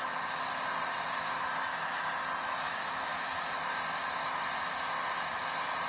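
Warrior handheld electric heat gun running steadily, its fan blowing hot air in a continuous even rush with a faint steady whine, softening Eternabond tape adhesive.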